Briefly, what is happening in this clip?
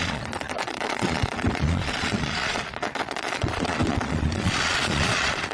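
Fireworks display: aerial shells bursting one after another, with rapid crackling over repeated low booms.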